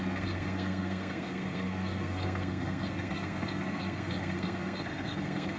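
Kubota DC-70Plus rice combine harvester's diesel engine running steadily under load while it cuts rice, a constant low hum. A faint high ticking at about three a second is heard in the first half.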